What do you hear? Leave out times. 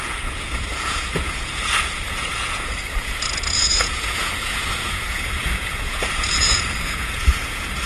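Steady rush of water and wind aboard a sailboat under way, with scattered knocks from the boat.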